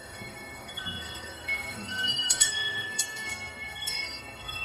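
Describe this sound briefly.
Chimes ringing: many overlapping tones at different pitches that hang on and fade.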